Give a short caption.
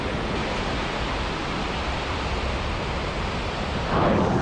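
Steady rush of wind on a GoPro's microphone in paragliding flight.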